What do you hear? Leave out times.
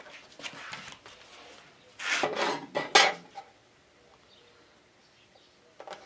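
A pencil scratching along a metal square and steel rules knocking and sliding on a wooden board.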